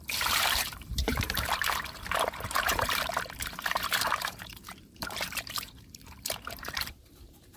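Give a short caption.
Water sloshing and splashing in a plastic basin as a gutted snakehead fish is scrubbed by hand, in uneven bursts.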